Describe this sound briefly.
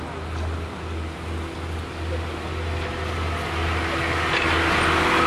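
Class 143 Pacer diesel multiple unit pulling away from the platform, its underfloor diesel engine running with a steady low note.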